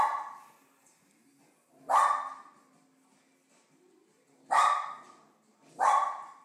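West Highland white terrier barking at the television, five single loud barks spaced a second or two apart.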